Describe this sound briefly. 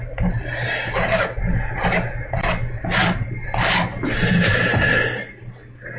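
Fingers dabbing and smearing oil paint on a stretched canvas: a run of soft taps and rubbing strokes over a low steady hum.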